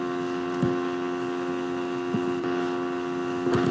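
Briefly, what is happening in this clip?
Steady electrical mains hum.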